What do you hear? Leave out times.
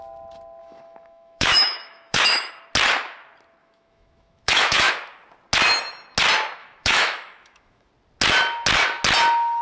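Suppressed 9mm shots from supersonic ammunition. The steel targets clang and keep ringing with a steady tone after each hit. The shots come one or two at a time with pauses.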